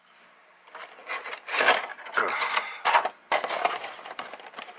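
Cardboard model-kit box being opened and handled: the lid and inner flaps scraping and rubbing against each other in a run of irregular scrapes, loudest in the middle.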